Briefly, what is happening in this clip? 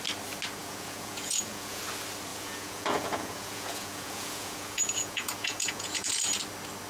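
Metallic clicks and clinks of a chuck key fitting and turning in the jaw screws of a lathe's four-jaw chuck, as the jaws are adjusted to center the work. The clicks come in several short clusters over a faint steady hum.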